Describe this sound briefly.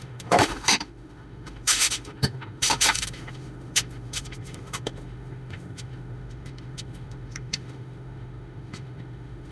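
Kitchen handling sounds: a silicone spatula stirring and scraping batter in a plastic mixing bowl, with scattered knocks and clinks.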